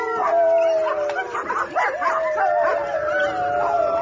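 A pack of German Shepherd dogs howling in chorus: several long howls at different pitches overlap and slowly fall, with short yips and barks breaking in.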